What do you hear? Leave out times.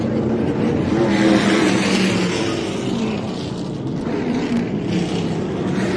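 Stock car V8 engines: a steady low drone of a car running slowly.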